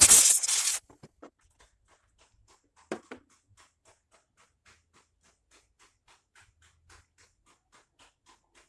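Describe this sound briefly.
A brush scrubbing accumulated dirt out of the inside of an opened clothes iron.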